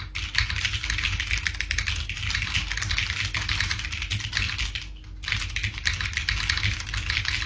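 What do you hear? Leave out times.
Continuous typing on a custom 60% mechanical keyboard with lubed, broken-in Hyperglide MX Brown tactile switches, a polycarbonate plate and PBT keycaps, the switches giving a light scratch on each press.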